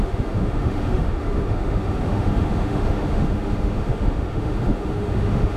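Simson moped's two-stroke single-cylinder engine running at steady revs under way, with wind rumbling on the microphone.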